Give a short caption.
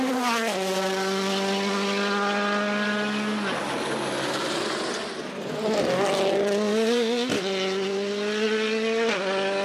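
Ford Fiesta WRC rally car's turbocharged 1.6-litre four-cylinder engine driven flat out, revving up and down again and again through gear changes and lifts.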